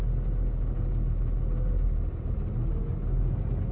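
A big truck's engine and road noise heard from inside the cab while driving: a steady low rumble.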